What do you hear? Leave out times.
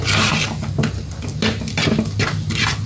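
Spatula stirring and folding thick cake batter in a mixing bowl: irregular wet scraping with soft clicks against the bowl's sides, as melted margarine is worked into the batter.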